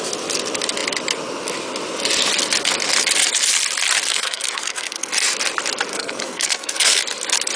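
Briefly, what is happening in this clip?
Aluminium foil crinkling as hands handle it, with small clicks and knocks from a mug and food containers.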